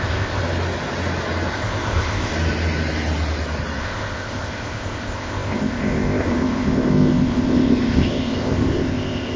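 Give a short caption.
Road traffic passing close by.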